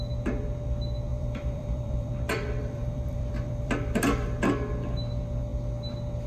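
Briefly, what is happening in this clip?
Hands working on an air-compressor pressure switch and its wiring: a few light clicks and taps.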